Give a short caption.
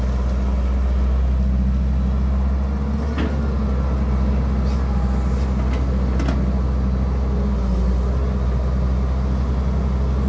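HD 900 V crawler excavator's diesel engine running steadily as it digs riverbank mud, with a few short sharp knocks along the way.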